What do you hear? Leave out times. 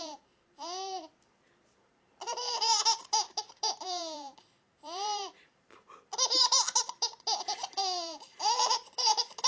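Young baby laughing in repeated bouts of short, high-pitched giggles, with brief pauses between bouts.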